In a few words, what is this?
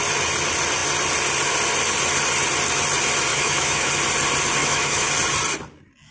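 drill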